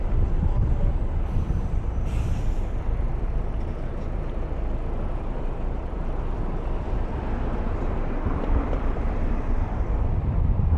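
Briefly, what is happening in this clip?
Street traffic: vehicles running and passing, rising and falling in level.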